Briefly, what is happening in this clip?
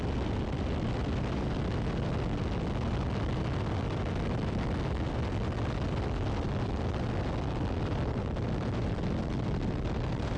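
Two-stroke 125cc shifter kart engine running at racing speed, heard through heavy wind noise on the onboard microphone; the sound is loud and steady throughout.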